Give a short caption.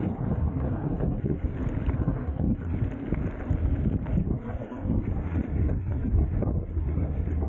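Wind buffeting the microphone of a camera on a moving mountain bike, over the irregular rumble and rattle of knobby tyres rolling on a gravel dirt track.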